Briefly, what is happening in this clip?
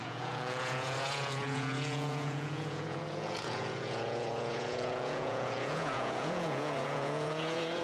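Lancia Delta Integrale 16v's tuned turbocharged four-cylinder engine pulling hard on track, its revs rising and falling. It is heard first from trackside.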